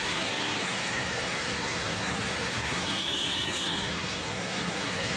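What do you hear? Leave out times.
Steady traffic on a wet road: motorcycles, cars and trucks passing with a continuous hiss of tyres on water.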